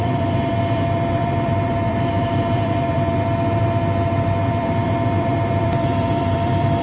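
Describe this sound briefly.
Steady engine drone and airflow noise heard inside an aircraft cabin, with a constant hum of several steady tones.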